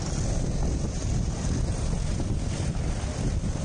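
Wind buffeting the microphone: a steady, rough low rumble with a hiss over it and no let-up.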